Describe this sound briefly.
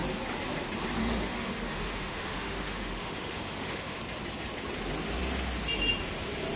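Busy street ambience: indistinct voices and motor-vehicle noise.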